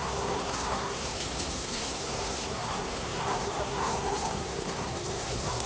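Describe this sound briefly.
Dry autumn leaves rustling.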